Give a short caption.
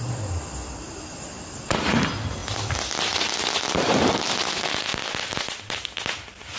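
A firework combo of chatar patar crackers strapped around a sky-shot tube going off.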